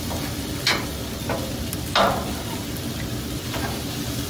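Chicken pieces sizzling on a Blackstone propane griddle while metal tongs turn them, with sharp clacks of the tongs against the steel cooktop about a second in and, loudest, a little after two seconds.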